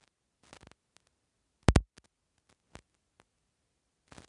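A few faint, scattered clicks and taps, the sharpest a quick double click about two seconds in.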